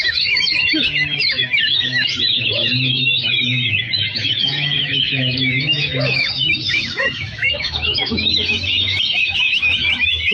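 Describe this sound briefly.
Many caged greater green leafbirds (cucak ijo) singing at once in a dense, unbroken chorus of chirps, trills and whistled phrases, as at a songbird contest. A low murmur of people's voices runs underneath.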